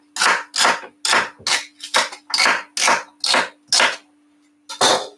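Knife chopping celery stalks on a wooden cutting board: about ten quick, even strokes, a short pause, then a couple more cuts near the end.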